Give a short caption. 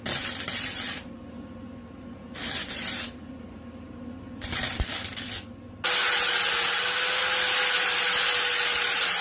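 Metal parts and bicycle chain clicking and clinking on a steel bench.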